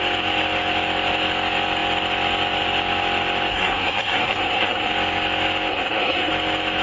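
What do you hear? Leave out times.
Laser fabric cutting machine running: a steady mechanical hum and whine from its drive motors and extraction, with no break, the pitch of some tones shifting slightly a few times.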